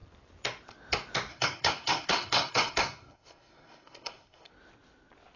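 About ten quick hammer blows, roughly four a second, struck at the end of a BMW S1000RR's handlebar, followed a second later by one lighter tap.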